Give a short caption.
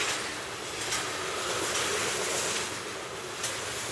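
Freight train of tank cars rolling past close by: a steady rumble of steel wheels on the rails, with repeated clicks as the wheels cross rail joints.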